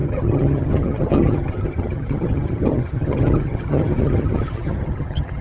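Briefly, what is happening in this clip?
Wind buffeting the microphone over a low, uneven rumble.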